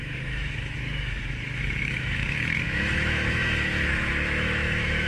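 Honda ATV's single-cylinder four-stroke engine running while riding, its note rising and getting louder about two and a half seconds in as it speeds up.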